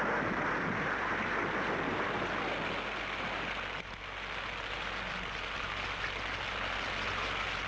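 Large fire burning with a steady rush and crackle: the blown-up truck in flames. The level dips briefly about three and a half seconds in.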